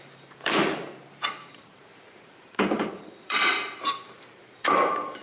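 About five sharp knocks and clatters, irregularly spaced and some with a short ring: a cordless drill and a plastic bit case being handled and set down on a metal mesh table.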